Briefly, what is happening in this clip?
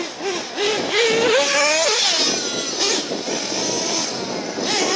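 Radio-controlled off-road cars racing on a dirt track. Their motors whine, rising and falling in pitch as they speed up and slow down, over a steady hiss of tyres on loose dirt.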